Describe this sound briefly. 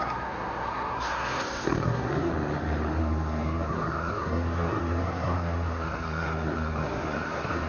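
13-horsepower engine-driven high-pressure sewer jetter idling.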